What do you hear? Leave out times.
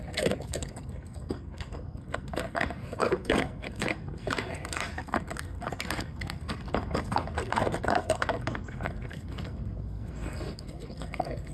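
A pit bull-type dog eating a raw meal from a metal bowl.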